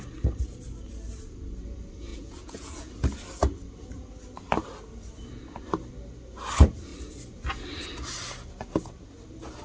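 Handling noise from a closed folding knife with ribbed aluminium (Alox) scales being held and set down on a mat: faint rubbing with a scattered series of light taps and knocks, the loudest about seven seconds in.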